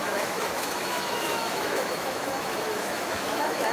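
Pedestrian street ambience: indistinct voices of passersby talking at a distance, with faint footsteps on the paving.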